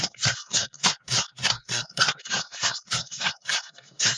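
Head of white cabbage shredded on a wooden cabbage shredder board: each push across the blade makes a short rasping stroke as thin strips are sliced off, in a steady rhythm of about three strokes a second.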